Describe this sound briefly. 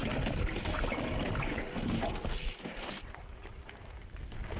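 Trek Remedy 8 full-suspension mountain bike rolling over rocky trail, with tyre noise, rattles and wind on a chin-mounted action camera.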